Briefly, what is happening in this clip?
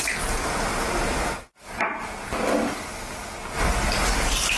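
A carbonated soft drink is poured into a glass mug, splashing and fizzing as a loud, steady rush.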